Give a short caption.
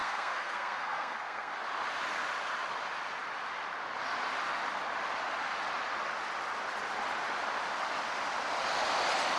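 Road traffic on a multi-lane road: tyre and engine noise of passing cars and trucks, swelling and fading as vehicles go by.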